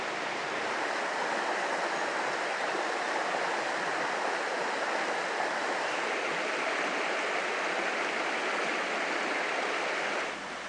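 A small trout stream runs over rocks and shallow riffles, making a steady rushing hiss of water. Near the end it drops to a quieter, softer flow.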